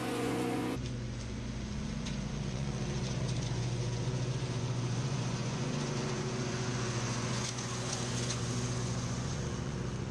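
Husqvarna Z248F zero-turn mower running steadily as it drives close past while its deck mulches dry leaves. It gets louder about half a second in and is loudest midway.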